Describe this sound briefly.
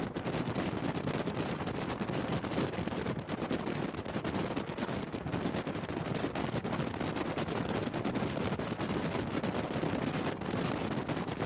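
Wind buffeting the microphone in rapid, steady flutter over the running noise of a regional train at speed, a class 185 electric locomotive hauling n-Wagen coaches, taken from an open window.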